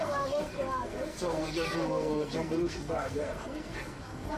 Wilmersdorf, Berlin, Deutschland - Track
S-Bahn-stop "Heidelberger Platz". "h2 handyrecorder".